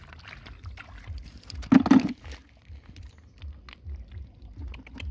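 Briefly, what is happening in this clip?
Shallow stream water sloshing and trickling as hands rummage through it picking up snails.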